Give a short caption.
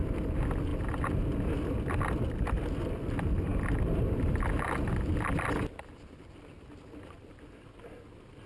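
Mountain bike rolling over slickrock sandstone: a steady low rumble of tyres and wind on the microphone, with scattered clicks and rattles from the bike over bumps, several in quick succession.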